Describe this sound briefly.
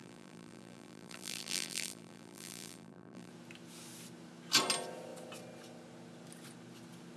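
Handling noises on a workbench as small circuit boards are set into alligator-clip helping hands and a soldering iron is picked up. There is brief rustling.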